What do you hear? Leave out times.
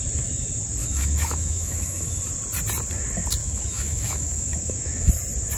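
Steady, high-pitched chorus of insects such as crickets. Scattered light clicks and knocks are heard over it.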